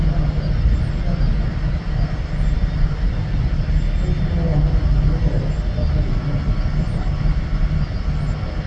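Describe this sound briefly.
FDM 3D printer running a print: stepper motors buzzing and whining in short, changing bursts as the head and bed make small moves, over the steady hum of the part-cooling blower fan.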